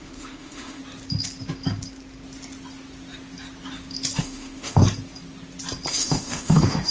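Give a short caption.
A cat playing with a cat toy: irregular scuffles, taps and rustles in short clusters, over a faint steady hum.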